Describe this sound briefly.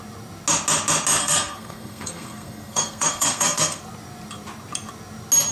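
Light hammer taps on metal, tapping around the air pump's newly fitted clutch to seat it fully.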